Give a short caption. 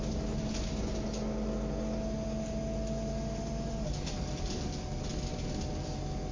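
Scania N230UD double-decker bus under way, heard on the upper deck.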